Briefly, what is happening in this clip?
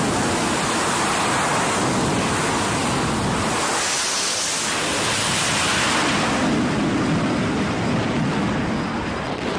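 Steady rushing roar of a carrier flight deck during catapult launches: jet engine noise and venting catapult steam, with wind on the microphone.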